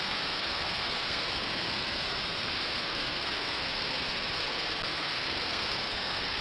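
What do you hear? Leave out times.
Loud, unchanging static hiss filling the audio track.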